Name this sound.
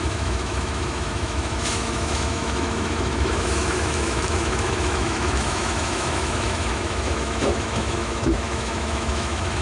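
frying pan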